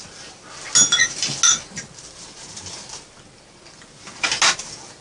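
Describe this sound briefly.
Chopsticks and a spoon clicking and scraping against bowls and a metal frying pan while eating, in scattered irregular clicks.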